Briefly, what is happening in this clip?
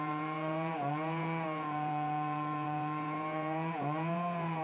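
Stihl chainsaw running at full throttle while cutting into a large log.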